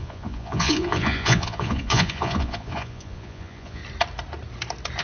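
Light, irregular clicks and taps of a 10 mm socket wrench being fitted to and worked on an ignition coil's hold-down bolt in a car engine bay.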